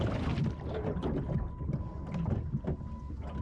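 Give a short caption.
Water sloshing and slapping against the hull of a small fishing boat, with irregular knocks and splashes as a large fish is released over the side, and wind on the microphone.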